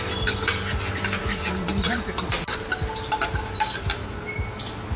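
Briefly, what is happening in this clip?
A steel ladle stirring and scraping ginger, garlic and chillies frying in hot oil in a stainless steel pan: a steady sizzle under quick metal-on-metal clicks.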